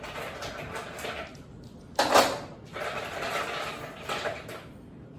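Cherrystone clams tipped from a bowl into a pan of boiling broth, their shells clattering against the pan and each other in two short bursts, about one and a half seconds in and again near the end. A steady hiss of the boiling broth fills the time between.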